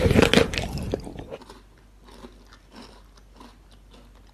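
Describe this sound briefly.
Close-miked crunching and chewing of a chocolate ice cream bar with a crisp, nut-studded coating: dense, loud crackles and bites.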